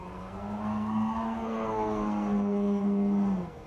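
Engine of a large radio-controlled aerobatic plane running at high throttle, one steady note that builds in loudness, then drops away abruptly near the end as the throttle comes back.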